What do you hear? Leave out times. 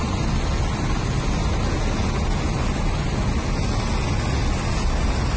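Sea surf breaking and washing on the beach.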